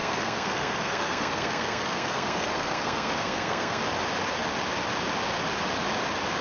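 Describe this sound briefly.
Waterfall water rushing over rocks through white-water rapids.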